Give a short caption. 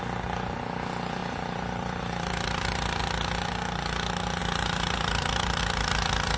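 Two-stage gas snowblower's small engine running steadily under load as it throws snow, with a fast, even firing pulse.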